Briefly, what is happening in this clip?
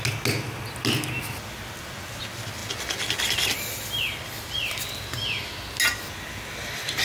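A spoon knocks against a mixing bowl a few times while stirring biscuit dough.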